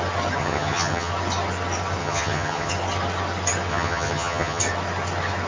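Grooming scissors snipping through a dog's fur: faint, quick clicks, about three a second and unevenly spaced, starting about half a second in.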